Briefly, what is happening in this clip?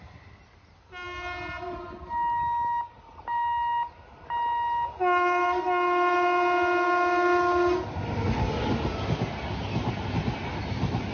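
Indian Railways passenger trains passing close by at speed.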